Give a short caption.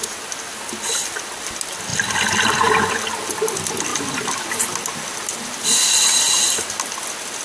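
Scuba diver breathing through a regulator, heard underwater: a short hiss with each inhale.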